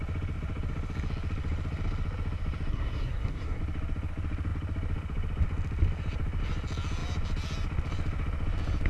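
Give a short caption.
Dirt bike engine running steadily under load while riding a rough trail, with the engine note shifting as the throttle changes.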